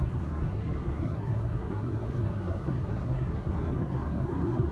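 Steady road noise heard inside a moving car: a continuous low rumble of tyres and engine while driving along a paved highway.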